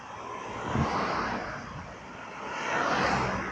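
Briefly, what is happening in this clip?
Road traffic on a multi-lane highway: cars passing one after another, each a swell of tyre and engine noise that builds and fades.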